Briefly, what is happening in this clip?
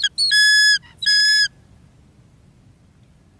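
Changeable hawk-eagle calling over its prey.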